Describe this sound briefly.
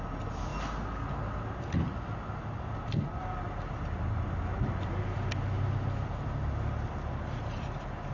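Fire engine's diesel engine running.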